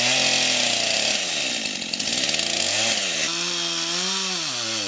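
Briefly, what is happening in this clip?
Stihl two-stroke chainsaw cutting into a small tree trunk, its engine speed repeatedly dropping under load in the cut and climbing back again.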